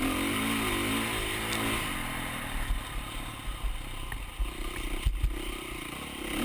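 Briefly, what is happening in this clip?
Dirt bike engine running hard, its revs rising and falling continually as the rider works the throttle along the trail.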